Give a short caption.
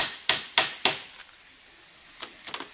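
Steady high-pitched insect drone of a tropical forest, with a few short rising bird chirps.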